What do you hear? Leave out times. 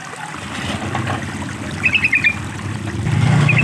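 Yellow-vented bulbul (trucukan) calling.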